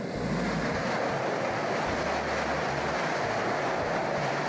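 A Chinese CRH380B-family high-speed electric train passing straight through a station at speed. Its air rush and rail noise swell in over the first half second, then hold loud and steady as the train sweeps past.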